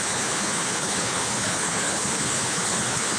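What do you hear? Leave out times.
Steady, unbroken rushing noise with no distinct events, brightest in the high range, starting abruptly at the outset.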